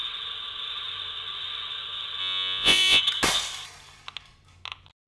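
Air pistol fast-draw shooting: two sharp cracks about half a second apart, about three seconds in, the first with a brief metallic ring. A steady high-pitched whine runs underneath until the shots and dies away after them.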